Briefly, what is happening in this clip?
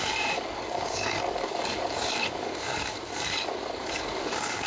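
Hand-held chisel cutting into a spinning wooden blank on a wood lathe.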